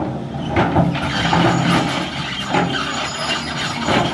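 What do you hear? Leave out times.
Caterpillar 320C crawler excavator at work, its diesel engine running under load as it tracks and shoves brush and stumps with the bucket.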